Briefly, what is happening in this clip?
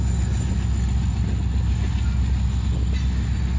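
CSX freight train passing: the diesel locomotives' engines run with a steady low rumble as they pull away, and the covered hopper cars roll by behind them.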